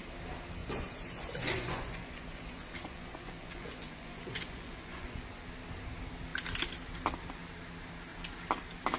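Hard plastic parts of a water pump and thermostat housing being handled, giving scattered light clicks and taps. There is a brief rustling hiss about half a second in.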